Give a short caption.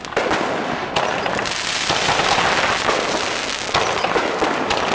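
Fireworks display.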